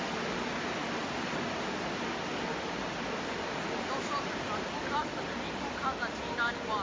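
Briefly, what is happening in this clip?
A double-deck electric suburban train pulls out of an underground station platform.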